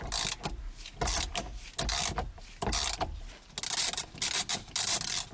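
A ratchet wrench clicking in a series of short strokes as it unscrews the steering wheel's center bolt through an M12 spline bit on an extension bar.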